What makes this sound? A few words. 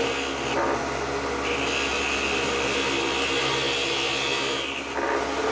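lathe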